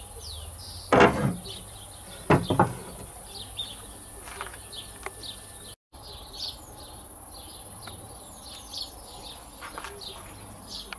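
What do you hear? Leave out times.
Small birds chirping continually over a steady high hiss.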